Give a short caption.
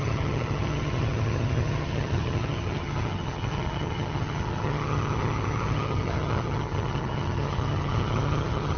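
Fishing boat's engine running with a steady, loud low drone.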